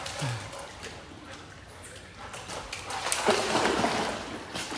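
Golden retriever splashing through shallow pool water, the splashing starting about three seconds in.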